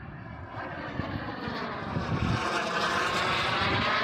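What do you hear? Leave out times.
Harlock-RC Viper 250 radio-controlled model jet flying past.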